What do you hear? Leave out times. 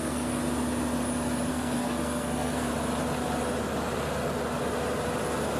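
Massey Ferguson tractor's engine working steadily under load, pulling front- and rear-mounted ploughs through the soil, with a thin high whine above the engine note. It grows louder as the tractor comes closer.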